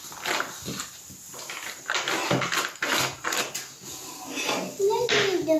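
Foil-paper butter wrapper crinkling in short, faint rustles as the butter is squeezed out of it, with a voice coming in near the end.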